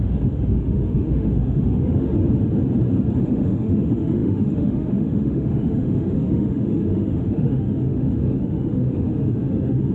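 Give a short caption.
Boeing 737-800 heard from inside the cabin during the landing.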